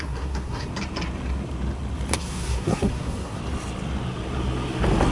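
Wind rumbling on the microphone during a chairlift ride, with a few light clicks and a tick, and a louder gust near the end.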